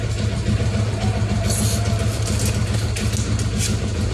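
A steady low hum, with a few faint light clicks and rattles as a pit bull puppy moves about and paws at the bars of its wire crate.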